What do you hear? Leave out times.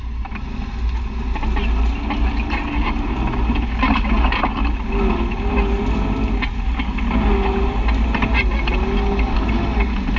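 Side-by-side UTV engine running steadily at a low idle.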